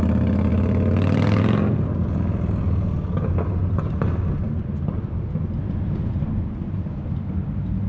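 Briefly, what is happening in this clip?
Road traffic with cars passing close by, over a steady low rumble of wind on the microphone of a moving bicycle.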